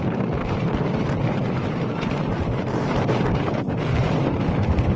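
Wind buffeting the microphone, a steady rushing noise with no clear sound events on top.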